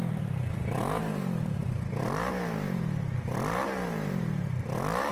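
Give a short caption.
Kawasaki ER-6f 649 cc parallel-twin engine revved again and again through an MTC stainless de-cat system and performance silencer.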